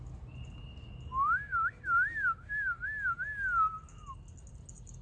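A person whistling a short wavy tune: a clear tone sliding up and down in about six linked notes, starting about a second in and lasting about three seconds.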